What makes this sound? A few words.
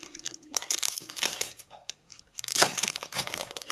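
wrapper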